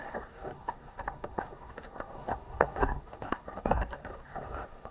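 Hand screwdriver turning a screw into a plastic shade-curtain retaining clip, making a run of small, irregular clicks and scrapes.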